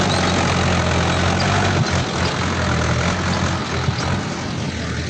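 Mahindra 415 DI tractor's diesel engine running steadily at a low idle. A sharp click comes about two seconds in, and after it the engine is a little quieter.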